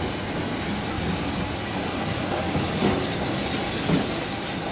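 Railway coaches rolling slowly past, a steady rumble of wheels on track with a few sharp clicks as they cross rail joints, while a small steam tank locomotive pushes them from the rear.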